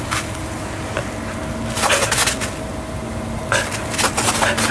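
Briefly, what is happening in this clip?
Welsh corgi making small whining sounds while it waits for the ball, among scattered light clicks and rustles.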